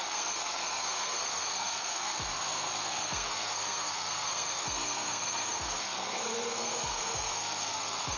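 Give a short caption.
Steady hissing background noise inside a closed-house chicken barn.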